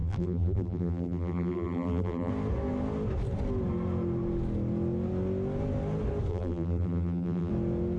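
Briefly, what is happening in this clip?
V8 cars accelerating hard down a runway on drag passes, each engine note climbing and dropping back at every upshift. Part of it is heard from inside the cabin of a manual Holden Commodore.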